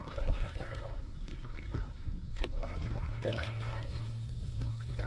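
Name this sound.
kayak paddling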